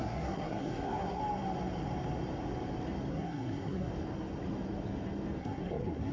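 Steady, fairly loud low rumble of a motor vehicle on the move, with no breaks.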